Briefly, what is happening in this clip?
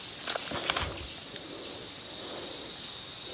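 Steady high-pitched chorus of forest insects.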